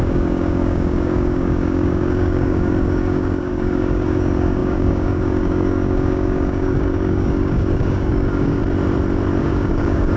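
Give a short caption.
Honda XLX 250R's single-cylinder four-stroke engine running steadily at cruising speed, heard from the handlebars over a constant rush of road noise.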